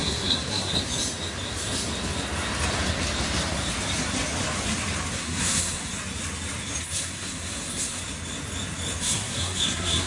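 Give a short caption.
A diesel freight locomotive approaches a grade crossing while the crossing bell dings steadily.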